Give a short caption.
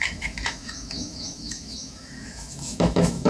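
Small screwdriver backing out the screws of the metal mounting bracket on a 2.5-inch laptop hard drive: faint ticks.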